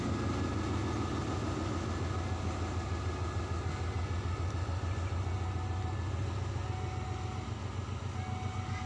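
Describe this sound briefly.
Diesel locomotive passing close while hauling tank wagons, its engine running and the wheels rolling over the rails.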